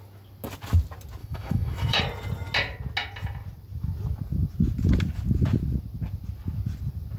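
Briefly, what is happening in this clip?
Animal calls from livestock or fowl.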